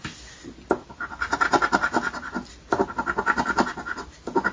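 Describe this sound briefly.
A coin scraping the latex coating off an instant lottery scratch-off ticket: five separate quiet bursts of rapid back-and-forth strokes, one for each winning-number spot uncovered.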